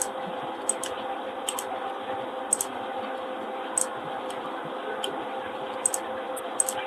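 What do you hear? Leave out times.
Computer mouse buttons and keyboard keys clicking: about fifteen short, sharp clicks at irregular intervals, some in quick pairs, over a faint steady hum.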